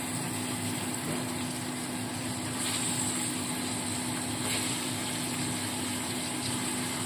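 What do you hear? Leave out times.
Onions sizzling in hot oil in a wok.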